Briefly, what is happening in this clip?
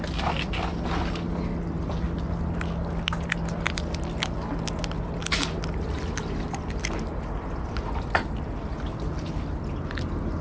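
Steady low rumble with many short knocks and scrapes from a sheepshead and fishing line being handled close by, as a hook is worked free.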